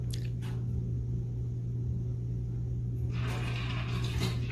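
A couple of light clicks as a bottle cap is twisted off, then liquid pouring from a plastic bottle into a glass for about a second, starting about three seconds in, over a steady low hum.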